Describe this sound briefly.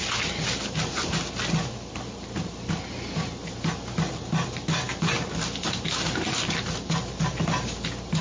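Hands patting and pressing pie-crust dough flat on a paper sheet.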